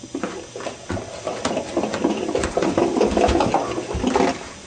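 Small Lego car pushed by hand across a wooden floor: plastic wheels and bricks rattling and clicking irregularly.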